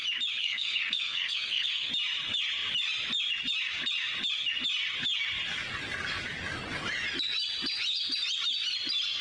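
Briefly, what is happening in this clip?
Barred rail calling.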